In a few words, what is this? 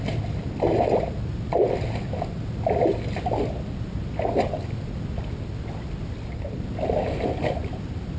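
footsteps in mud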